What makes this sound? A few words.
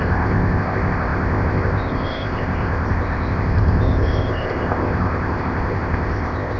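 songbird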